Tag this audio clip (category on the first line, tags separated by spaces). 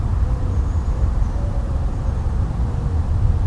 Soundscapes > Nature
raspberry-pi alice-holt-forest field-recording phenological-recording natural-soundscape soundscape meadow nature